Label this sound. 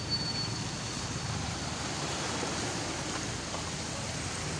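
traffic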